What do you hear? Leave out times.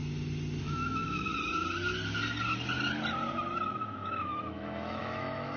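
Modified mini pickup trucks' engines revving and accelerating hard through the gears on street drag launches, with tyres squealing from wheelspin. The sound changes abruptly several times.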